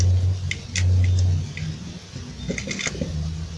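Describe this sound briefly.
Scattered light clicks and taps from hands working the screws and metal housing of an opened Oster blender motor.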